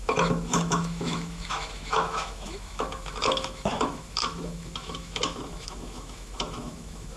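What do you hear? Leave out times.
Small metal clicks, taps and scrapes of parts being handled while the oil pump is fitted into the open crankcase of a 1944 Briggs & Stratton Model B engine.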